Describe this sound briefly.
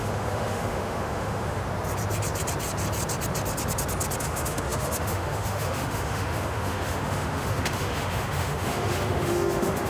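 Paintbrush scrubbing paint across a clear painting panel in runs of quick scratchy strokes, over a steady outdoor background hiss.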